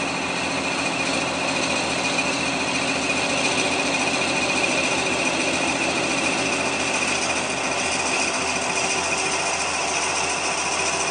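Wood lathe running steadily while a drill bit held in the tailstock chuck bores into the end of the spinning wooden blank.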